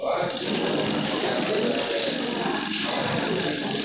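Steady mechanical whirring and rattling of a tool fastening the metal rods and bolts on a carved wooden coffin. It starts just after the beginning and runs evenly, breaking off just before the end, over background voices.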